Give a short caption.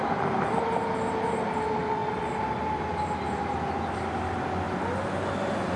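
Fire engine siren wailing, its pitch sliding slowly down.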